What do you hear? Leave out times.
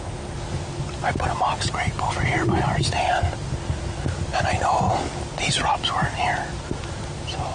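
Whispered speech in short, hushed stretches, with a few sharp clicks in between.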